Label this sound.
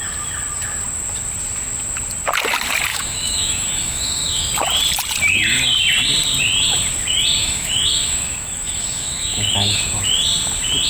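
bird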